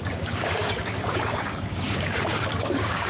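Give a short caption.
Footsteps wading through shallow floodwater on a paved lane, with a splash and slosh at each step, over a steady low hum.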